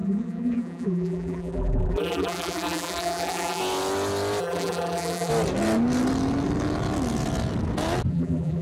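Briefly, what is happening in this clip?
Straight-piped Lexus RC F's V8 accelerating hard, heard from inside the car: the engine note climbs in several rising pulls, dropping back at each upshift.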